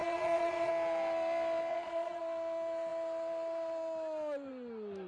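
A football commentator's drawn-out goal shout: one long call held at a steady pitch for about five seconds, then sliding down and stopping near the end.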